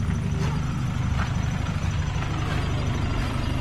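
Toyota Hilux pickup running: a steady low engine drone with a rushing haze over it.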